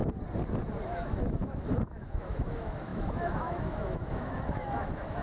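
Wind buffeting a camera microphone, a heavy, steady rumble, with indistinct voices talking underneath.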